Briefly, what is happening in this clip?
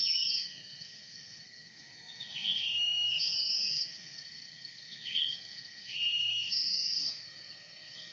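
Cucak ranting lure call.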